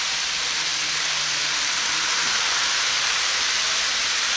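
A steady, even hiss with a faint low hum underneath and no distinct clicks or beats.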